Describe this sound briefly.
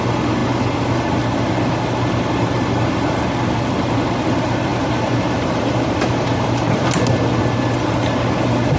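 Steady low kitchen hum while a pot of beef gyudon sits simmering, broken by a few soft knocks and clinks.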